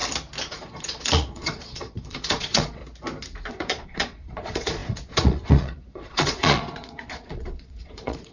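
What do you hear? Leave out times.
Sony CFD-S401 CD/cassette boombox being handled: protective tape peeled off its plastic case while the cassette and CD lids are opened and shut and the carry handle raised. It is an uneven run of plastic clicks, knocks and rustling.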